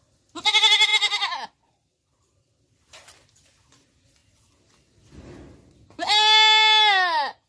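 Goat bleating twice: a trembling bleat about half a second in, then a longer, steadier bleat near the end that drops in pitch as it stops.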